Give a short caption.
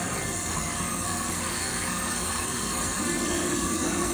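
CNC mill-turn machine running a cut inside its enclosure: steady machine noise.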